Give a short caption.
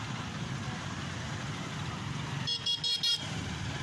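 A crowd of small motorcycles riding together, their engines running with rises and falls in pitch as they rev.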